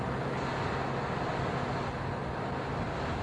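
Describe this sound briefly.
Steady engine noise from airport ground-service vehicles running on the ramp: an even low hum under a constant rushing noise, unchanging throughout.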